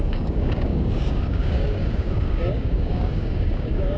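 Wind buffeting a GoPro action camera's microphone: a loud, steady, rumbling rush of air.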